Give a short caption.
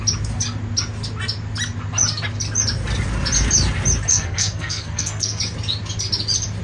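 Caged long-tailed finches (shaft-tails) chirping, many short high calls overlapping without pause, with wing flutters. A steady low hum runs underneath, and a few dull low thuds come through.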